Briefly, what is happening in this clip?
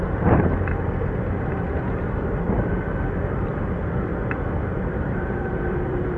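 Harbour ambience: the steady low drone of ship and tugboat diesel engines working across the water, with a few brief high chirps over it.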